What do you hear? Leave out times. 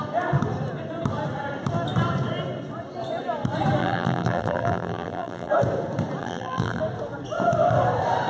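Basketball bouncing repeatedly on a hardwood gym floor during live play, over a steady murmur of spectator chatter in an echoing gymnasium.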